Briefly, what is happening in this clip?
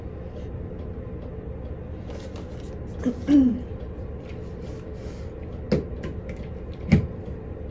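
Low steady room hum with scattered light clicks and a few knocks from a portable DVD player and its charger cable being handled and plugged into a wall outlet.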